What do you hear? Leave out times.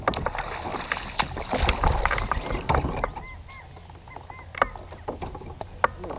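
Water splashing around a kayak as a hooked largemouth bass is fought to the side and lifted aboard.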